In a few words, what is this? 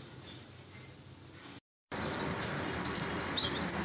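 canary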